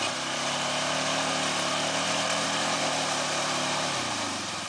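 Polaris Sportsman 500 ATV's single-cylinder four-stroke engine revved high and held steady under load as the quad sits stuck in deep mud. About four seconds in, the revs drop back toward idle.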